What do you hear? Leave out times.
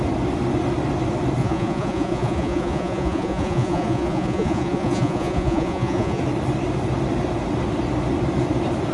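Steady cabin roar of a Boeing 737-800 in flight, heard from inside the cabin near the front: rushing airflow and CFM56 engine noise with a constant low hum. It stays even throughout.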